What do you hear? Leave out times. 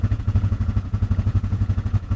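ATV engines idling low and steady while the machines sit stopped.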